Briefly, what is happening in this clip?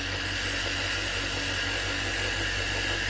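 Milling machine running.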